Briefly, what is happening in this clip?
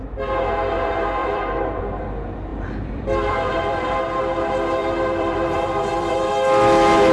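Union Pacific freight locomotive's air horn sounding in several long blasts for the grade crossing.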